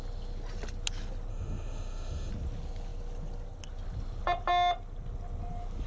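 The charter fishing boat's horn sounds two short blasts about four seconds in, the usual signal to reel in and end the fishing. They ring out over a steady low rumble of wind and the boat.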